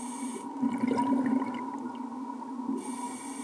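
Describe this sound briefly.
A scuba diver breathing through a regulator, recorded underwater.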